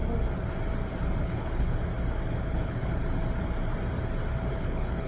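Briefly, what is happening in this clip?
Steady background rumble and hiss with a faint constant whine, unchanging throughout.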